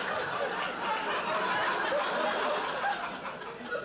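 Audience laughing together, a large crowd of voices, easing off a little near the end.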